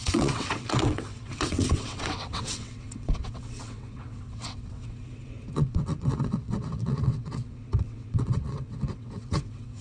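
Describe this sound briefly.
Irregular knocks, scrapes and rustles of close handling at a painting table, as the camera is moved about over paper and a paper-plate palette. A steady low hum runs underneath.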